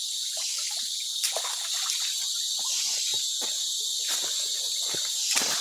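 Steady, high-pitched insect chorus from the rainforest, with a shallow stream trickling over stones. Small splashes come early on as hands dip into the water, and footsteps crunch on the pebbly bank near the end.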